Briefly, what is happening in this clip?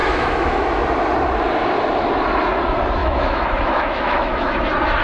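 Radio-controlled model airplane engine running steadily in flight as the model flies by overhead, its pitch shifting as it passes.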